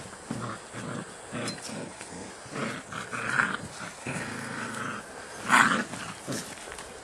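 Belgian Shepherd dogs growling in a run of short, low, rough growls, with one louder, sharper sound about five and a half seconds in.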